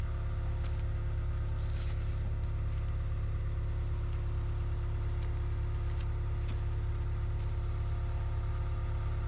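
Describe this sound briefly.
A trencher's engine running steadily at one constant speed, a low hum with a few faint clicks.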